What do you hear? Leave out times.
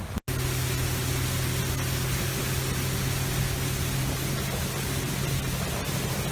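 A boat's motor running at a steady speed under wind buffeting the microphone, as the boat cruises along the canal.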